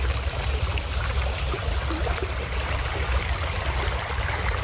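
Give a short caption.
Rainwater runoff flowing in a shallow channel over leaf litter and stones: a steady rushing trickle with a low rumble underneath.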